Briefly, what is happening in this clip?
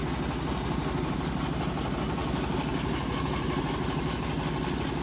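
Homemade band sawmill running steadily, its drive and blade keeping an even pitch without a break.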